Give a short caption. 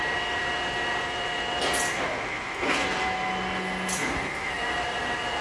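Tilt-tray tow truck's hydraulic system running with a steady whine made of several tones, which shift as the winch draws a sedan up the tilted tray.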